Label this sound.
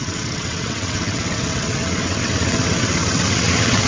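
engine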